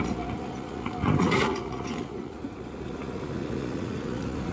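Tata Hitachi excavator's diesel engine running steadily under a thin steady whine, with a brief loud scrape about one and a half seconds in as the bucket digs into stony soil.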